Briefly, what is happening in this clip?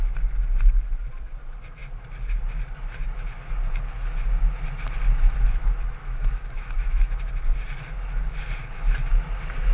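Wind buffeting the microphone of a camera on a mountain bike riding fast down a dirt trail, with tyre noise over leaves and gravel and scattered small clicks and knocks from the bike.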